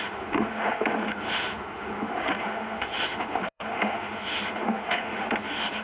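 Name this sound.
sewer camera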